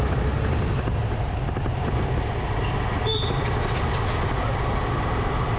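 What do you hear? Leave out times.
Motorcycle riding in city traffic, its engine and road noise steady.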